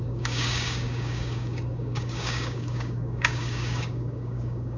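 Soft, intermittent rubbing and squishing as hands work seasoning over the skin of a raw turkey in a foil roasting pan, with a sharp tick near three and a half seconds in. A steady low hum runs underneath.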